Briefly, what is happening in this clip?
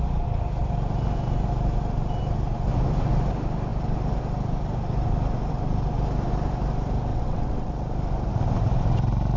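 Honda H'ness CB350's air-cooled single-cylinder engine running steadily through its stock exhaust as the motorcycle cruises.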